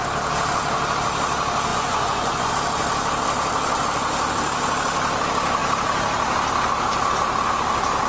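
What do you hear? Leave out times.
A 1998 Ford F800's Cummins 5.9-litre straight-six diesel idling steadily. Close to the open engine bay, a steady whine sits over the idle.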